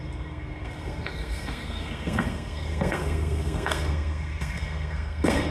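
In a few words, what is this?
footsteps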